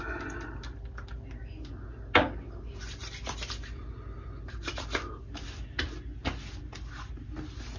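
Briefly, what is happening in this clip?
Hands rubbing and patting aftershave splash onto a freshly shaved face, a run of soft rubbing and light slaps.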